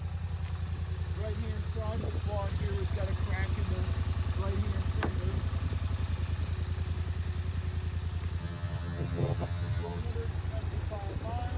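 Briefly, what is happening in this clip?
Polaris Sportsman 850 XP ATV's parallel-twin engine idling steadily.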